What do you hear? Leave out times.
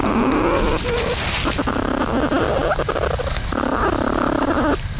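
Platypuses moving about inside their nesting chamber: rustling and scratching in the dry leaves and sticks of the nest, with a few brief animal calls.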